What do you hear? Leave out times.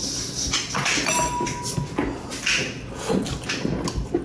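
Close-miked eating sounds of two people eating roast chicken with their fingers: irregular chewing, lip smacks and small clicks.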